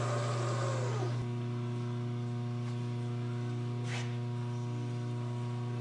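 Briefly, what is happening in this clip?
A milling machine's electric motor runs with a drill bit turning in the spindle, drilling a steel part.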